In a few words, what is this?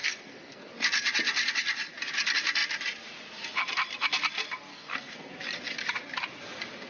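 omikuji canister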